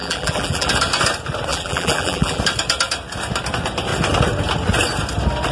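A bicycle rattling and clattering over a broken, rough road, with many irregular knocks, mixed with rustling handling noise on the phone's microphone.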